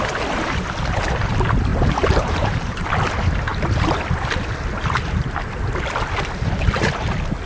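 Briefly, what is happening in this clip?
Kayak paddling on a river: water splashing and dripping with the paddle strokes, over a steady rumble of wind on the microphone.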